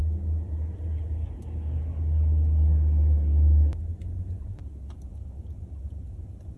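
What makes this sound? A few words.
rumble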